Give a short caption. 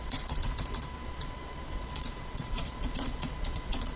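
Computer keyboard being typed on at an unhurried pace: irregular runs of key clicks broken by short pauses.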